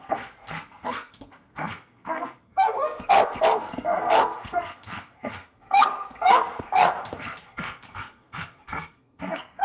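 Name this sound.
dog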